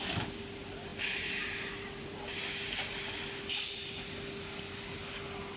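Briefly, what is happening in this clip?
Automatic plywood hot press line running with a steady machine hum, broken by several short hisses of compressed air from its pneumatic cylinders.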